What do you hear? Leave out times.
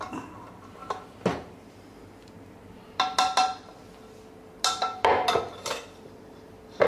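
Metal utensils clinking and knocking against cooking pots as mashed dal is poured into the curry: a scatter of short, sharp, ringing clinks.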